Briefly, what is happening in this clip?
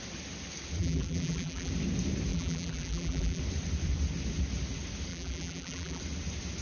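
Steady rain falling through a thunderstorm, with rolling thunder.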